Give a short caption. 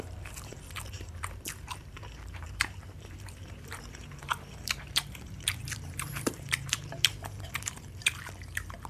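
Close-up chewing and mouth sounds of people eating fried rice, with many sharp clicks of spoons against plates and mouths.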